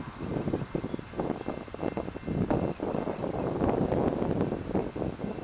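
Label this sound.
wind noise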